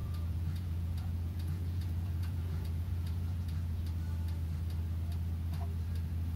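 Regular ticking, about two ticks a second, over a constant low hum.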